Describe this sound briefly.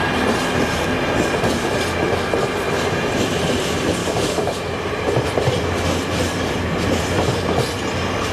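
Loaded container flat wagons of a freight train rolling past at speed, a steady heavy rumble with wheels clattering over the rail joints and a thin steady wheel squeal running through it.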